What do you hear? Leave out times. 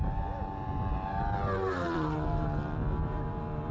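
Radio-controlled model airplane flying overhead.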